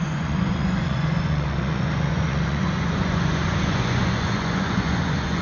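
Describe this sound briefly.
Two DB class 218 diesel-hydraulic locomotives running double-headed past the listener.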